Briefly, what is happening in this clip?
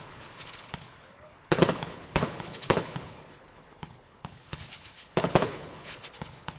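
Aerial fireworks firing and bursting in a rapid series of sharp bangs.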